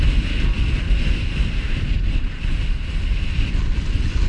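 Wind buffeting a chest-mounted GoPro's microphone during a fast downhill ski run, a heavy steady rumble, with a steady hiss of skis running over packed snow.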